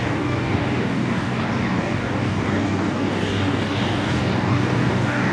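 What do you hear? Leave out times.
Passenger train coaches rolling slowly along the track, with a steady diesel engine hum underneath.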